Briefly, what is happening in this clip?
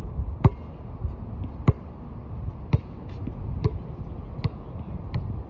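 Basketball bouncing on an outdoor court.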